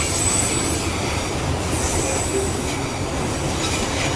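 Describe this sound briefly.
Freight train of covered hopper cars passing.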